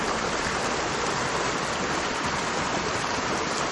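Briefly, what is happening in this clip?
Flowing river water: a steady, even rush with no breaks or separate splashes.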